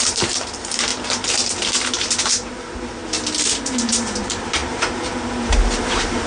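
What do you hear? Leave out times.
Vinyl LP jackets being flipped through and pulled from a packed record shelf.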